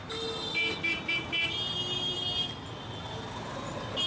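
Vehicle horns honking in street traffic: a long high-pitched horn, a run of four quick short toots about a second in, another long horn, and a louder long blast near the end.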